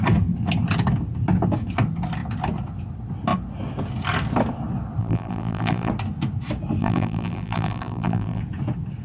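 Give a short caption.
Scattered clicks, taps and light rattles of tools, screws and plastic dash parts being handled while an aftermarket stereo is mounted in a truck's dash, coming at an irregular pace with no steady rhythm.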